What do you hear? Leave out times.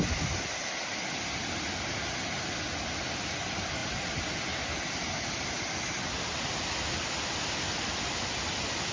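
Water pouring over a low stone weir into a shallow pool: a steady, even rush.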